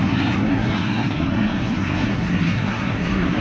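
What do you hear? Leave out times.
Boeing 737 jet engines spooling up to takeoff thrust and running loud and steady as the airliner rolls away down the runway, with a whine that glides up and down in pitch.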